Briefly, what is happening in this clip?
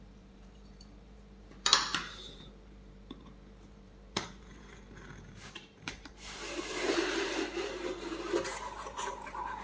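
Cardboard packaging of a tablet handled and opened by hand: a few short sharp rustles.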